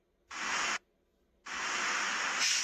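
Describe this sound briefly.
Steady, loud hiss of noise with no speech.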